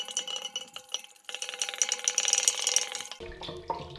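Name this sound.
dissolving powder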